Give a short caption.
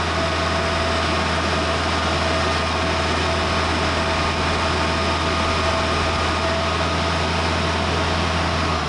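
Electric air compressor running with a steady motor hum and a whining tone.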